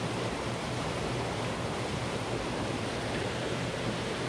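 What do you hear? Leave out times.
Steady rush of turbulent tailwater discharged from the hydroelectric dam's generators, churning along the foot of the concrete dam wall.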